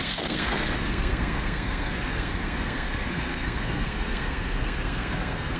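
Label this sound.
pouring water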